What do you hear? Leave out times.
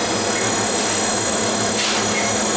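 Ball-pein hammer striking a glowing bar held in tongs on a steel anvil: a few scattered blows.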